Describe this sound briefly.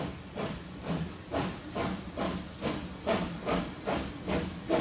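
Steam locomotive Victor, a Bagnall 0-6-0 saddle tank, working hard as it pulls away, heard close up from the train.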